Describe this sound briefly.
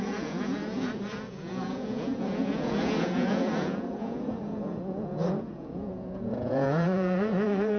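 Small 60cc two-stroke youth motocross bike engines revving hard. The pitch climbs and drops again and again as the riders work the throttle and shift through the gears.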